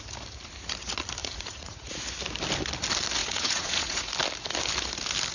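Dry leaf litter rustling and crackling as fingers brush it aside and pluck small mushrooms from the forest floor, the crackle growing denser about halfway through.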